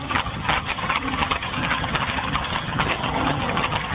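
Several horses' hooves clip-clopping in quick, overlapping steps, with people talking around them.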